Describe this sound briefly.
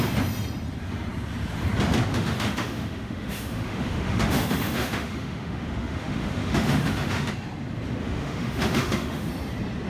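Double-stack container well cars of a Union Pacific freight train rolling past close by.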